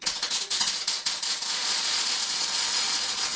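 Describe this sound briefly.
Electric arc welding, the arc crackling and sizzling steadily in two runs.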